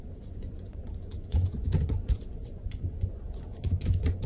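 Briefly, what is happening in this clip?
Typing on the slim Bluetooth keyboard of an iPad folio keyboard case: quick runs of key clicks, broken by short pauses between bursts.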